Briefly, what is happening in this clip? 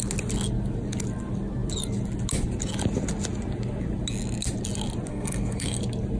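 Steel toenail nippers cutting through a thick, crumbly fungal toenail: a series of irregular sharp crunching snaps as the brittle nail breaks away.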